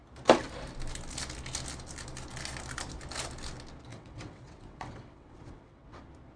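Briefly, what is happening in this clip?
Foil trading-card pack being torn open and crinkled.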